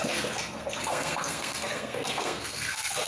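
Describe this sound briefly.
Water sloshing and splashing in a basin as a hand swishes and scrubs a plastic toy in it.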